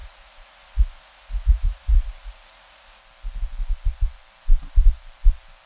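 Muffled, irregular low thumps in quick clusters with short pauses between them, with nothing clear above the lowest pitches; the rhythm is that of a voice speaking, heard only as an unintelligible rumble.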